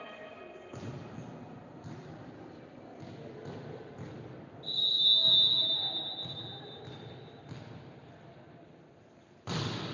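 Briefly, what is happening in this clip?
Indoor volleyball in an echoing sports hall.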